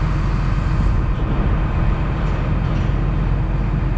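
Tractor engine running steadily while its hydraulics fold out the booms of a 7.5 m Mastek dribble bar on a slurry tanker.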